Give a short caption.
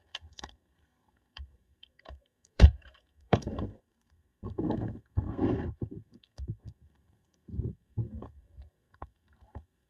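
Clear tape and paper crinkling and rustling as hands handle tape-covered paper crafts.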